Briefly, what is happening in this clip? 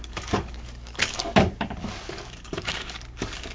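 Fabric bags being handled and set down on a table: faint, scattered rustles and soft knocks.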